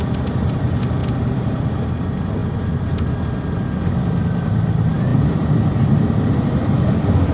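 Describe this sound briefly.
Detroit Diesel Series 60 diesel engine of a 2002 MCI D4000 coach running under way, heard from inside the bus, its note shifting as it drives.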